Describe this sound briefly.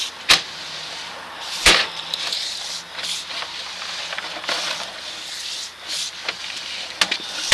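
Sewer inspection camera's push cable being fed along a sewer line: an uneven rubbing hiss with four sharp clicks.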